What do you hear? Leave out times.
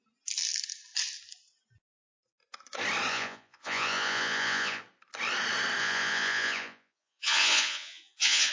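A series of short crisp snaps and knocks while cauliflower is prepared.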